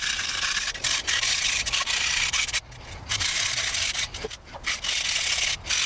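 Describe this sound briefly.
Hand wire brush scrubbing loose surface rust off a rusty steel bracket, rapid back-and-forth scratching strokes with a few brief pauses. This is a quick rust clean-up before rust-converting paint.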